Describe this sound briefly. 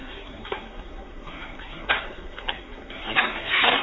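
Dutch shepherd's paws splashing in a shallow puddle of meltwater: a run of faint small splashes.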